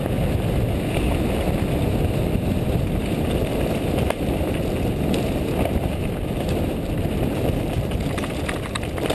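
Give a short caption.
Steady wind buffeting on a helmet camera's microphone as a mountain bike runs fast downhill over a rocky dirt trail, mixed with the rumble of the bike over the ground and a few sharp knocks.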